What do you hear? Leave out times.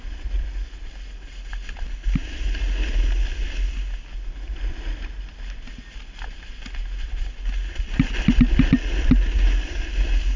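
Wind buffeting the action camera's microphone while snowboarding downhill, with the board's edge scraping over the snow in swells that rise and fall with each turn.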